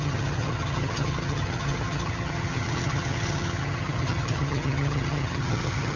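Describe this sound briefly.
Case backhoe's diesel engine idling steadily just after being started.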